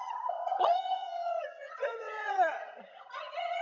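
A woman squealing in surprise and laughing, in three high-pitched cries: a short one, then two long ones that fall off at the end, then quieter laughter near the end.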